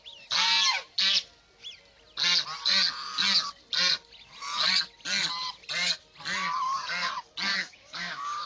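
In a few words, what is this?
goose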